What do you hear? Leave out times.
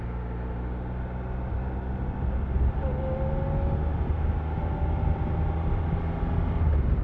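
Triumph Trophy 1200SE's 1215 cc three-cylinder engine running steadily at low road speed behind traffic.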